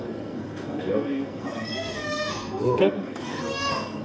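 A toddler fussing with high-pitched, wavering cries, in a bout about halfway through and another starting near the end.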